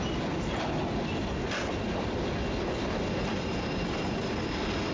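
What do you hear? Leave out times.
Freight cars rolling past at steady speed: a continuous rumble and clatter of steel wheels on the rails, with a few sharp clanks.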